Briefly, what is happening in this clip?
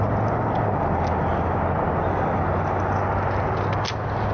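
Steady low outdoor rumble.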